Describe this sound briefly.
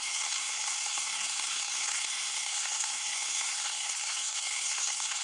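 Homemade soda-bottle airsoft machine gun firing full auto on compressed air at around 60 to 70 psi. The air rushes through the bottle with a steady loud hiss while the plastic BBs swirl, rattle and stream out of the barrel in a rapid continuous rattle.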